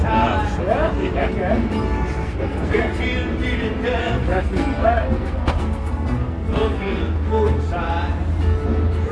neoscenes: back on Whiskey Row